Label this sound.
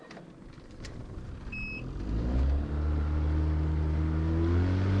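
outboard motor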